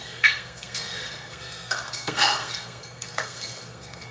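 Dip belt's metal chain clinking and rattling against a metal weight plate as the belt is put on and fastened at the waist: a string of separate clinks with one longer rattle midway.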